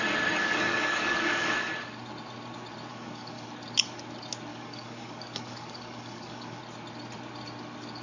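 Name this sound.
lathe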